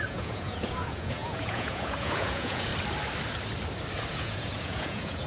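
Steady outdoor background noise, an even hiss with a few faint short chirps.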